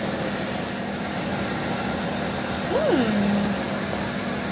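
A woman's appreciative "mmm" while tasting food, about three seconds in, its pitch rising briefly and then sliding down, over a steady low hum.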